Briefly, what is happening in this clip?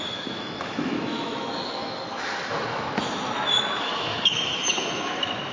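Table tennis serve and rally.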